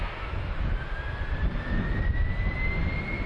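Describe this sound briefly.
Engines of a Bombardier BD-700-1A10 Global Express business jet, its two Rolls-Royce BR710 turbofans, running at takeoff power during the takeoff roll, over a steady low rumble.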